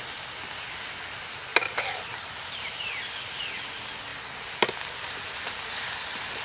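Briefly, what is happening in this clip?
Pork leg sizzling in a hot wok, a faint steady hiss, with several sharp clicks as a metal spatula knocks against the wok.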